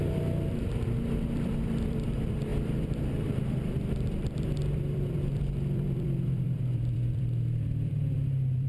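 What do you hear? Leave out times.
Dodge Challenger SRT8's Hemi V8 heard from inside the cabin while driven hard on track, with road and wind noise underneath.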